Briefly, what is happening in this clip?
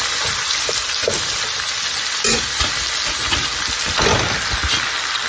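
Ground sausage, celery and onions sizzling steadily in a hot skillet.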